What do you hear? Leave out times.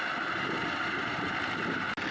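Single-cylinder diesel engine of a two-wheel walking tractor running steadily, pulling a loaded trailer through a muddy rice paddy.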